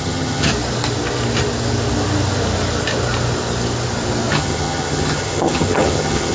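Meal-time eating sounds: spoon and fork clicking lightly against a plate over a steady low hum, with two sharp knocks close together near the end.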